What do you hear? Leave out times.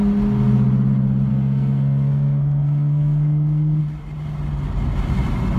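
Car engine heard from inside the cabin on a track lap, pulling hard and changing gear. Its pitch steps down several times as the car slows for a corner.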